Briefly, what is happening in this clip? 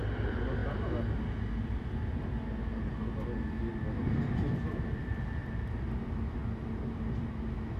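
Running noise of a JR E531 series electric train heard inside a motor car at about 80–85 km/h: a steady rumble of wheels on rail.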